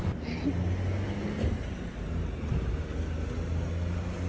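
Steady low hum of a vehicle engine running, as from road traffic.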